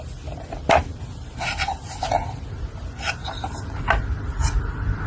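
Hands handling small plastic toy kitchen pieces and miniature cardboard food boxes: a few sharp clicks and taps, the loudest about half a second in and again about three and a half seconds in, with soft rustling between and a quick run of taps near the end.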